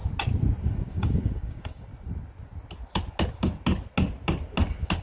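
Hammer driving a roofing nail through the slot in a new window's nailing fin: one blow near the start, then from about three seconds in a quick run of about eight blows, roughly three a second.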